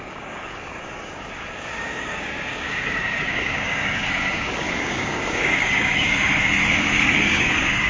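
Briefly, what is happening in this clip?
Heavy road-train truck going by.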